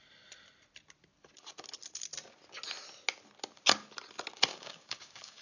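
Utility knife cutting through the paper tamper seal on a cardboard camera box, then the box lid being pried open: cardboard scraping and rustling with a run of sharp ticks and taps, the loudest click about four seconds in.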